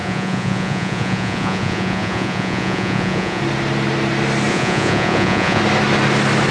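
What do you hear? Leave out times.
Diesel railcar on the Kanto Railway Joso Line.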